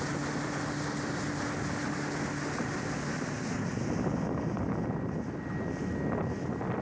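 Speedboat's outboard motor running at speed, a steady drone mixed with wind on the microphone and water rushing past the hull. The drone's even tone gives way to a rougher rushing noise about halfway through.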